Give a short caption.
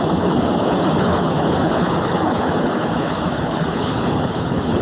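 Surf breaking on a beach with wind buffeting the microphone.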